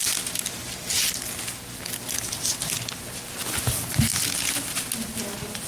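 Bible pages being turned by hand, a faint, irregular paper rustling in short bursts, with a soft thump a little under four seconds in.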